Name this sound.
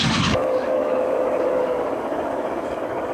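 steam locomotive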